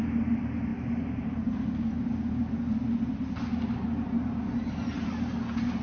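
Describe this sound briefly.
A steady low mechanical hum, like an idling engine or running machine, with scattered brief scraping and clicking sounds.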